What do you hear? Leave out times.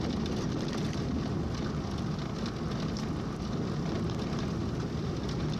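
Steady road noise heard inside a car driving on an unpaved dirt road: a low rumble from the tyres and engine, with many small rattles and ticks from the rough surface.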